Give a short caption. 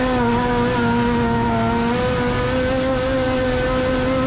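Race car engine running hard at high revs, heard from inside the cockpit.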